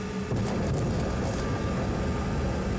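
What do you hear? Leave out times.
Cabin noise of a CRJ regional jet on the ground.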